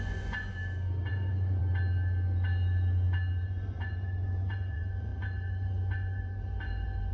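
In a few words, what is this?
locomotive bell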